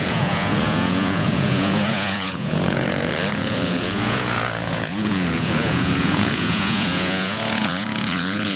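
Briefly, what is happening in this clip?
Several motocross dirt bikes revving hard at once, their engine notes rising and falling and overlapping as they accelerate and shift.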